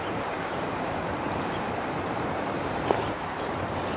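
Steady rushing of river current running over a rocky bank, with one short tap about three seconds in.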